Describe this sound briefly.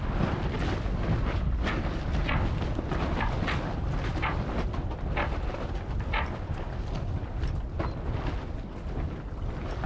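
Wind buffeting the microphone on a Beneteau First 40.7 sailboat under sail, with water rushing along the hull and short sharp sounds scattered irregularly throughout.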